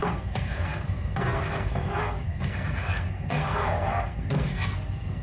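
A utensil stirring chicken pieces through thick sauce in a nonstick frying pan, with irregular scraping strokes against the pan over a light sizzle as the cornflour-thickened sauce cooks.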